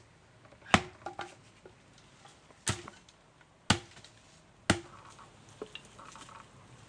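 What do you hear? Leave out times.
Hatchet chopping dry branches laid across logs.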